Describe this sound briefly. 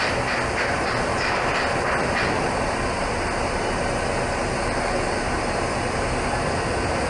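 TIG welding arc hissing steadily while the cap pass is laid on a steel pipe joint.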